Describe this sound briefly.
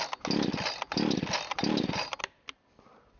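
Cheap gas chainsaw's two-stroke engine being pull-started.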